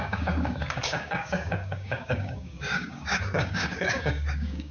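Rottweiler biting and chewing a pumpkin lid, many short wet crunches and clicks, with the dog panting and a person chuckling.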